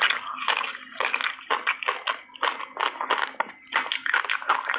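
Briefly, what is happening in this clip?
Ice eating.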